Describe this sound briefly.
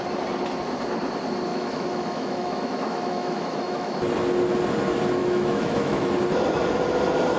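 Drill-floor machinery of the drilling vessel Chikyu running: a steady mechanical din with several steady whines.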